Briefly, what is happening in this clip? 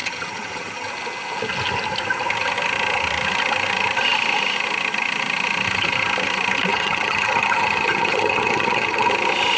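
Underwater recording through a diving camera's housing.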